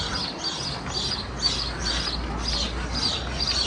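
Small birds chirping repeatedly, short high notes about two to three a second, over a low steady rumble.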